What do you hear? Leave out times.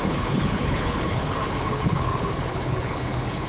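DB Class 422 electric multiple unit, two units coupled, running past at the platform: a steady electric whine over the rumble of wheels on rail.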